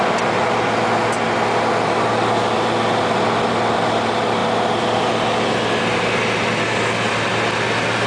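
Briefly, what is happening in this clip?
Cessna floatplane's engine and propeller droning steadily, heard from inside the cabin while the plane descends low over the lake on final approach to a water landing.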